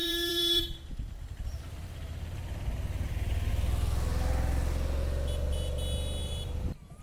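A small goods truck gives one short honk of its horn, then drives past close by. Its engine rumble swells with a faint whine and dies away. A few short high-pitched horn beeps come near the end, and the sound cuts off suddenly.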